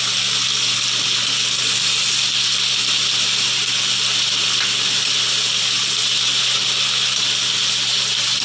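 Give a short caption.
Chopped bottle gourd (upo) sizzling in a wok with sautéed pork as it is stirred.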